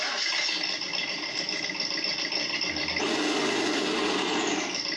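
Team Associated ESS-One engine sound module playing its default simulated engine sound, triggered by a tap of the radio throttle. It starts up suddenly and idles steadily, then revs louder about three seconds in and winds back down toward idle near the end.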